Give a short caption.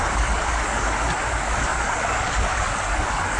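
Small stream running and gurgling steadily.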